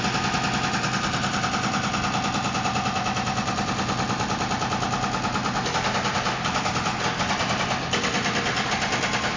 Sec., Roosevelt Rd., 大安區 - Construction noise
Construction noise
Zoom H4n
16 June 2011, ~17:00